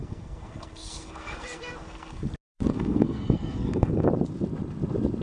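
Wind buffeting the microphone over an open lake, with faint distant voices. It drops out briefly about halfway through, then comes back louder.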